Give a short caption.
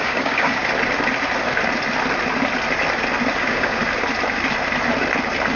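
Thin streams of a small waterfall falling from a height and splashing steadily onto a shallow stone-paved basin.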